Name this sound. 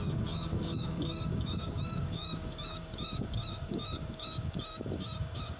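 predator call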